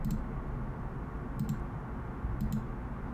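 Several sharp double clicks from a computer's mouse buttons or keys at uneven intervals, over faint room hiss.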